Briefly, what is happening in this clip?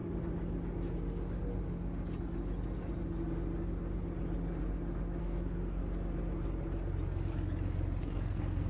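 Farm tractor engine running steadily under load as it pulls a plough into the soil.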